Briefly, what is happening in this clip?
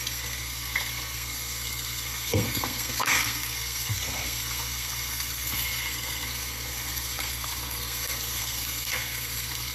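Turkey bacon strips frying in a nonstick pan with a faint, steady sizzle over a low hum. Scattered sharp clicks and knocks of jars and packages being handled on the counter.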